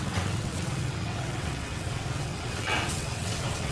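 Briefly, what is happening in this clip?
Kitchen work sounds: a few short clinks and knocks of metal utensils and dishes.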